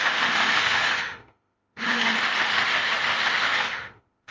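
Opened battery-powered mini sewing machine run in three short bursts of a second or two each, its motor and plastic gears running noisily. The noise is the sign of the motor's gear sitting too loosely to mesh properly with the drive gear.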